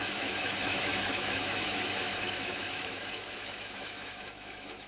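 Hole saw cutting into metal: a steady grinding, chattering noise of the teeth biting the metal over the low hum of the drill driving it, easing slightly toward the end.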